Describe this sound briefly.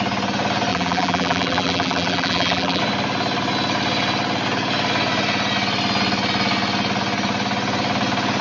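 Stationary single-cylinder diesel engine running steadily, belt-driving a circular saw blade that rips through an acacia log.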